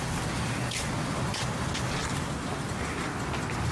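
Steady outdoor background hum with a few brief scuffing clicks.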